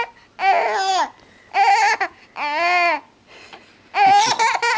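Infant's high-pitched squealing laughs in four short bursts, the pitch arching up and down in each; the loudest comes near the end.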